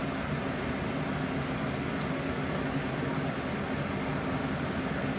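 Steady fan-like hum with an even hiss over it, from the induction cooktop and the pans cooking on it, as greens are stirred in a wok.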